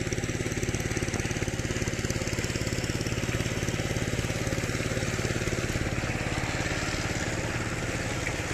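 An engine running steadily at an even speed, with a fast regular beat.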